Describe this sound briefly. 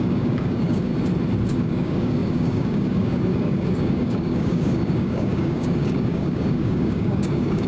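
Cabin noise of a Boeing 767-300 taxiing: a steady low rumble from the jet engines at idle and the airframe rolling along the taxiway, with a thin, faint high tone over it.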